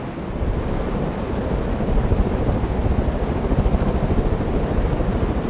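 Dozens of ceiling fans running at once: a steady rush of moving air with an uneven low rumble, the fans' downdraft buffeting the microphone.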